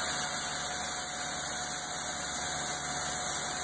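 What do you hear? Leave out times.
CNC vertical milling machine running a cutting program, its spindle and cutter machining a polycarbonate rod turned on a rotary fourth axis: a loud, steady high whine and hiss that holds even throughout.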